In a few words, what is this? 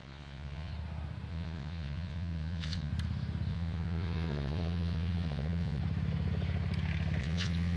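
vehicle engine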